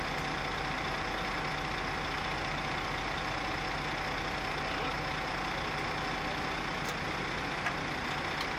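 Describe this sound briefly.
A heavy vehicle engine idling steadily.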